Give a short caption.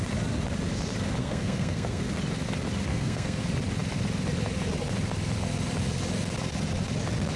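Outdoor road-race ambience: a steady low rumble with a few faint scattered ticks.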